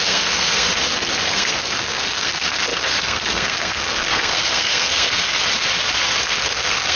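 Chicken juices and fat sizzling steadily on a hot lava-rock grill stone, with a few light clicks of a metal spatula against the stone as it works under the bird.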